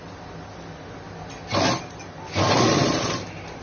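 Domestic sewing machine stitching through folded cotton fabric in two short runs, a brief one about one and a half seconds in and a longer one about a second later. The short runs are sewn to secure the seam firmly.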